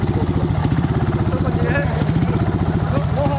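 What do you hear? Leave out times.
Small motorcycle engine revved over and over, its pitch rising and falling again and again. It is loud and starts and stops abruptly.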